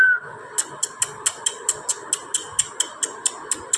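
A person calling a dog: a whistle that ends about half a second in, then a quick even run of sharp clicks, about four to five a second, until near the end.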